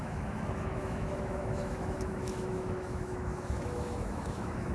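Steady low rumble of distant motor traffic with a faint engine drone that drifts slightly in pitch, and wind buffeting the microphone.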